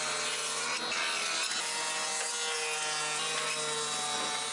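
Table saw running steadily while ripping wooden boards: a motor hum under the noise of the blade cutting through the wood.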